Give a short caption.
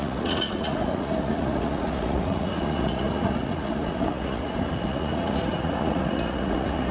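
Munich trams running through a street junction, steel wheels rumbling over the rails with clicks and thin high-pitched wheel squeals as one tram passes.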